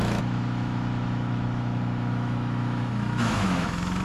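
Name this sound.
wood chipper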